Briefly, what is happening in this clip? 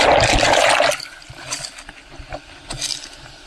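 A breaking ocean wave's whitewater rushing over a camera in a waterproof case.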